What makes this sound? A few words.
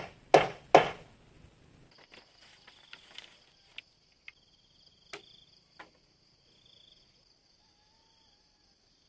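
wood chopping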